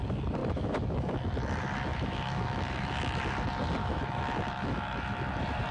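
Off-road vehicle engine running at high revs, with a steady whine that comes in about a second in, over heavy wind noise on the microphone.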